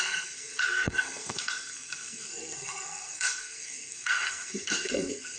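Metal spoon scraping and tapping a small frying pan of hot ghee while scooping out fried coconut pieces: several separate clinks, each with a short ring.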